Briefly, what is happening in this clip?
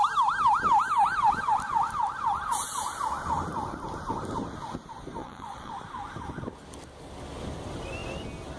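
Fire engine siren on a fast yelp.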